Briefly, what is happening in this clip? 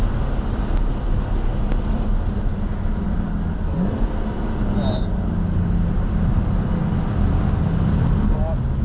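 BMW F80 M3 Competition's twin-turbo inline-six heard from inside the cabin on track, pulling hard.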